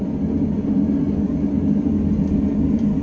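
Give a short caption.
Blacksmith's forge running with a steady low roar, unbroken and without hammer strikes.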